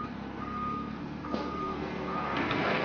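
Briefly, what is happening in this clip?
A forklift's reversing alarm beeping steadily, joined by a loud rushing hiss that dies away. After a cut, a tractor-trailer's diesel engine running steadily under way, heard from inside the cab.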